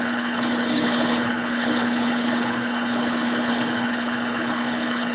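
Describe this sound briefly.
Milling machine motor running steadily while a 7/16-inch two-flute end mill counterbores a clamp button.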